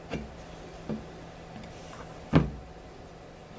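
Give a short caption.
Handling knocks and clacks as steel alignment pins are pulled from an aluminum plate and the plate is lifted and set back down on an MDF fixture board. The knocks are scattered.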